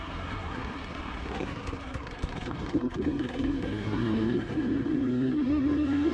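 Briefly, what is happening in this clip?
Off-road dirt bike engine being ridden on a dirt trail.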